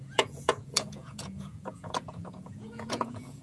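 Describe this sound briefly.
Irregular metallic clicks and clinks of a wrench working on the clutch master cylinder fittings in a pickup's engine bay, over a faint low hum.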